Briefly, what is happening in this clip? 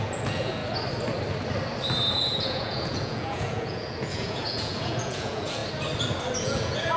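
Basketball bouncing on a hardwood gym floor during play, with spectators' voices and shouts echoing around a large hall.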